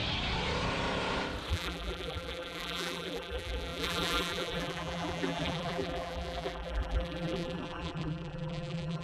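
Medium SUVs driving slowly over a dirt off-road course: engine running under a busy rush of tyre and ground noise, with a couple of brief louder washes in the middle. From about seven seconds in, a steadier low engine hum comes in.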